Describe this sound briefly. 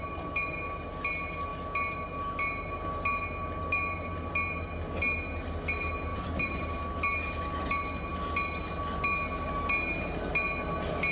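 EMD GP30 diesel locomotive, turbocharged V16 two-stroke engine, running as it draws slowly closer with a passenger train, getting steadily louder.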